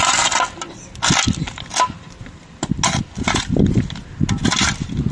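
A long-handled digging tool striking and scraping into stony soil, about eight sharp strikes at roughly one a second, some with a short ringing clink.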